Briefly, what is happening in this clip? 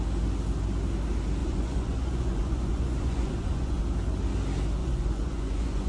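Steady wind rumble on the microphone over a continuous low engine drone and the rush of water churned up by a launch running alongside a moving ship.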